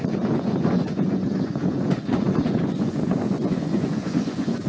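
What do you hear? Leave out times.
Passenger coach of a steam-hauled train running along the line: a steady rumble and rattle of wheels on rail, with many quick clicks throughout.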